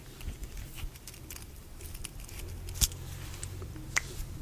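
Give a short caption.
Close-miked ASMR handling sounds of fingers working a small black feather.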